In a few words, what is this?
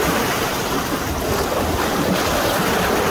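ocean waves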